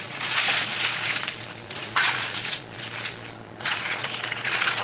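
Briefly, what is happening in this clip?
Strips of clear plastic diamond-painting drill bags crinkling in repeated bursts as they are unfolded and laid out by hand.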